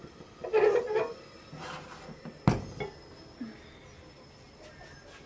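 Steel kadai and its lid being lifted off a gas stove burner and set down. There is a clatter of metal about a second in, then a single sharp knock a little later, followed by small clinks.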